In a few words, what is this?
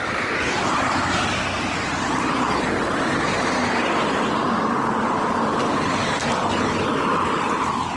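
traffic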